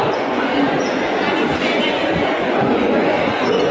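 Voices talking in a large, echoing hall, with several dull thuds.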